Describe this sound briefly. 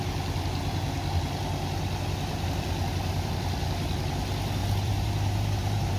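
Engine of a sand-dredging pump running steadily with a fast pulsing hum, under the hiss of high-pressure water jets spraying into wet sand.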